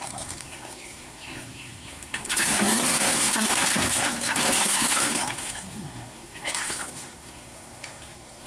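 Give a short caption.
A freshly caught fish thrashing and splashing in the water of a metal pot.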